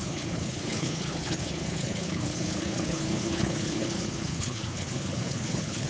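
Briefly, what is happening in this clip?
Steady low rumble of a running engine.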